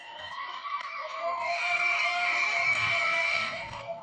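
Gym scoreboard horn sounding as the warm-up clock runs out to zero. It is a loud, steady buzz that swells to full strength about one and a half seconds in, holds for about two seconds, then cuts off near the end.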